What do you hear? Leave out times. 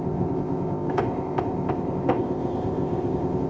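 Mimaki UJF-6042 UV flatbed printer running.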